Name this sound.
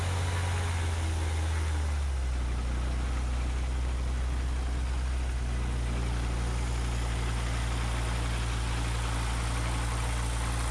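aircraft engine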